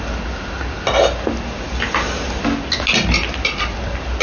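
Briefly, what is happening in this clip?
Fork and spoon clinking and scraping against a plate of noodles, with the crinkle of plastic casings being peeled off sausages. The sounds come as scattered short clicks and rustles.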